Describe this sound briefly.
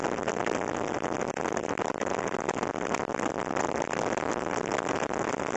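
Steady rush of wind and road noise from travelling at highway speed, with the motorcycles' engines running underneath and no clear rise or fall.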